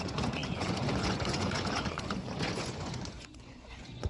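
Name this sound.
handling noise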